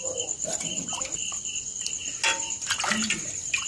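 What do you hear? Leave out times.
Water sloshing and dripping as hands squeeze and rinse raw chicken pieces in a pot.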